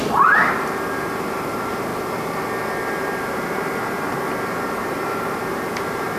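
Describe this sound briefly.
Whacheon WL-520 gap bed engine lathe.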